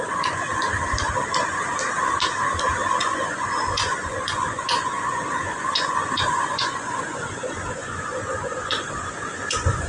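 A string of short, sharp clicks, about two or three a second at first, thinning out to a few isolated ones in the second half, over a faint steady background tone.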